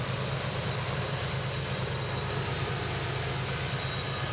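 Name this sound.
freight train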